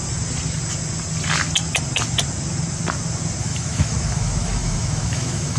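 Outdoor forest ambience with a steady high insect buzz under a low rumble, broken about two seconds in by four sharp clicks in quick succession, a few tenths of a second apart.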